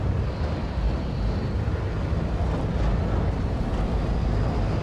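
Steady city street noise with a low rumble, with a faint high whine that comes and goes twice.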